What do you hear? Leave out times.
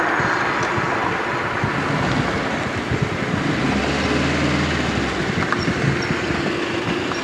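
Car engine and road noise heard from inside a car driving slowly.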